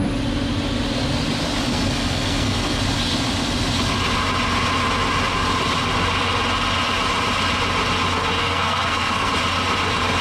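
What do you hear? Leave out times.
KMG 2x72 belt grinder running, with a steel railroad-spike piece pressed against the moving belt and grinding in long stretches.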